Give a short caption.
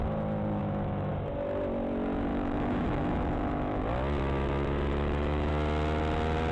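Motorcycle engine running on the move, heard from on the bike with heavy wind noise.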